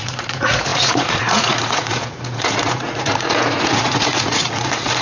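Thin clear plastic packaging bag crinkling and rustling in the hands as it is handled, irregular with a few sharper crackles.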